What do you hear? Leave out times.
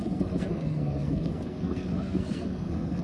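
Motorboat engine droning steadily.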